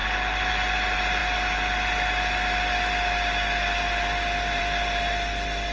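Stadium crowd noise, a steady dense din from the fans, with one long held tone running through it and sagging slightly in pitch.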